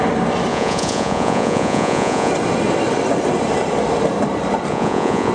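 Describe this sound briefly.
W-class tram running along a street track, with steady rolling and motor noise mixed with road traffic.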